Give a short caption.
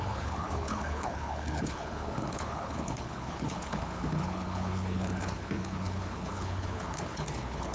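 Scattered light clicks and taps of fingertips on a plastic BMW E90 kidney grille as vinyl overlay strips are pressed onto its slats, over a low steady hum.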